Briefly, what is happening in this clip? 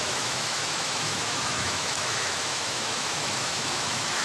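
Heavy rain falling steadily.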